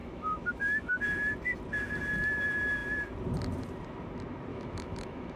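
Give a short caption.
A person whistling a tune, one clear line of notes that step and slide between short phrases and longer held notes, over the steady road noise of a moving car's cabin.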